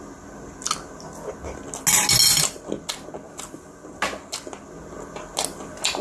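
Eating utensils clicking and clinking against a dish while eating, with scattered short clicks and one louder clatter about one and a half seconds in.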